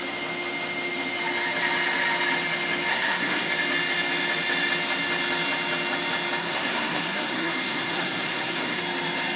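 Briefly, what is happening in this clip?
Bandsaw running and cutting 4x2 softwood timber for bridle joints, a steady machine hum with the blade working through the wood.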